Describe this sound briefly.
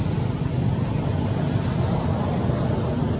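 Steady outdoor background rumble.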